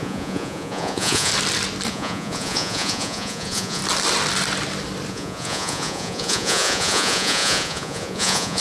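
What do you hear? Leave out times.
Plastic-gloved hands mixing noodles, lettuce and vegetables in a stainless steel bowl: irregular bouts of rustling, crinkling and wet squishing with quieter stretches between, over a faint steady hum.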